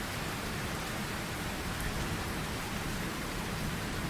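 Steady rain falling on a tropical forest, an even hiss with a faint drip about two seconds in.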